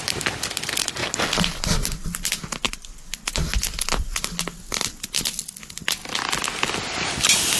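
Wood campfire crackling, with irregular sharp pops and snaps from the burning wood.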